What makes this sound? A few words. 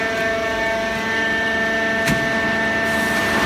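baling press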